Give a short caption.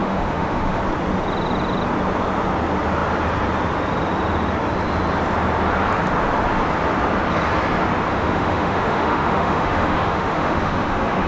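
Suburban electric train running slowly at a distance: a steady low rumble and hum.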